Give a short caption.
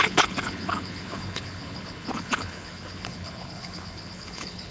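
Steady high insect trill.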